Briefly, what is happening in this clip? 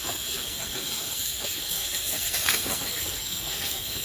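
Steady high chorus of night insects.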